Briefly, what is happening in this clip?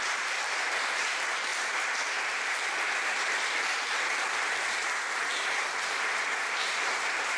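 Audience applauding, with steady, dense hand clapping.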